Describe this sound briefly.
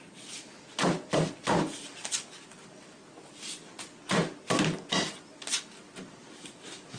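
White-painted wooden bunk-bed leg and headboard panel being pushed together onto wooden dowels: light scraping and rubbing.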